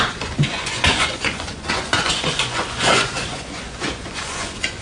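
Hands opening and handling a paperboard perfume box: faint scattered scrapes, rubs and light clicks of the card and its flaps, with a sharper click just after the start.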